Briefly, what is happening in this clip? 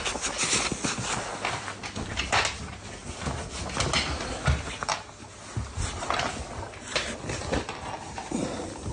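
Irregular rustling, rubbing and soft knocks as a dog coat is pulled onto a large dog by hand. The phone is pressed against fabric and fur, adding close handling noise.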